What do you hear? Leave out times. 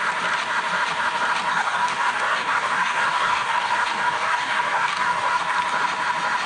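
Model steam train running: the Fleischmann P 10 locomotive's DCC sound decoder giving a steady steam hiss with a fast repeating beat over a constant high tone.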